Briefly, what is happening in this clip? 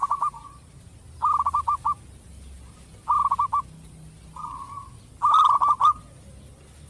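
Zebra dove (perkutut) calling.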